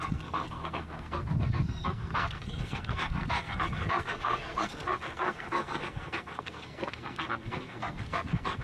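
German Shepherds panting rapidly, close to the microphone: a steady run of quick breaths.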